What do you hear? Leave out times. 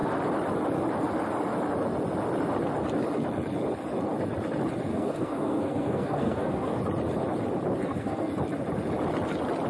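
Wind rushing over the microphone of a chest-mounted action camera, mixed with mountain-bike tyres rolling over a dirt trail at speed, a steady noise throughout.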